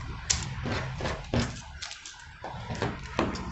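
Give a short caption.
Scissors cutting through thin pattern paper: a few faint, irregular crisp snips and paper crackles as the paper is handled on the cutting mat.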